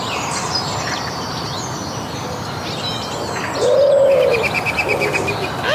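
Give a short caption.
Woodland birdsong: several small birds chirping and trilling high up.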